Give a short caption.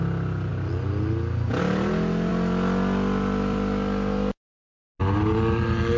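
2019 Can-Am Maverick X3 side-by-side's turbocharged three-cylinder engine running and accelerating, its pitch climbing in sweeps as it revs up.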